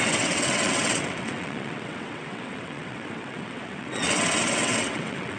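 Sewing machine stitching in two short runs of about a second each, with a steady hum between them, as bias piping is stitched down over a neckline seam.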